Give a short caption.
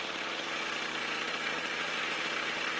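Toro two-stroke string trimmer engine running steadily while the low-speed mixture screw on its carburetor is being adjusted.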